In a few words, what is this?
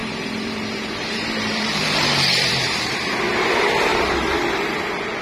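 traffic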